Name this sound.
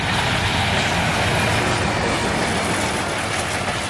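train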